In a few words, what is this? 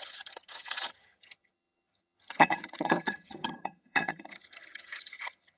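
candy wrapper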